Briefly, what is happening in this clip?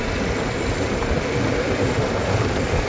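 Golf cart driving along a paved road: steady running and tyre noise with a faint steady whine, and wind gusting on the microphone in the open cab.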